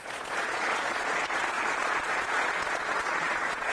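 Audience applauding steadily, many hands clapping, starting at once as the speaker finishes her talk.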